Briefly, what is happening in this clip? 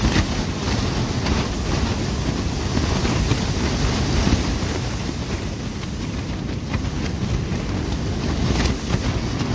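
Clear plastic sheeting of a pole tent crackling and flapping as gusty wind buffets it, over a heavy rumble of wind on the microphone.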